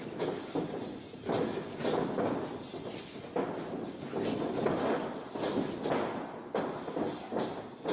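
Irregular thuds and slaps of light kickboxing sparring: bare feet shuffling and stamping on the boxing-ring floor, with gloved punches and kicks landing now and then.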